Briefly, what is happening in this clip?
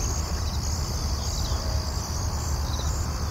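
Outdoor ambience: insects trilling steadily in a fast, even pulse over a low rumble.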